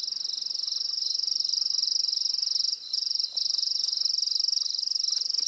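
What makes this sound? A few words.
insects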